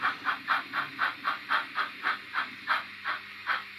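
Recorded steam chuffing from a DCC sound decoder in a 00 gauge model steam tank locomotive, played through the model's small speaker as it runs: about four chuffs a second, spacing out near the end as the locomotive slows.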